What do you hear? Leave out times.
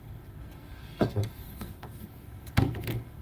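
Spring-loaded desoldering pump snapping as it sucks molten solder off the pins of a relay on a microwave oven's control board: about half a dozen sharp clicks spread out, with smaller ticks and taps of tools on the board and bench in between.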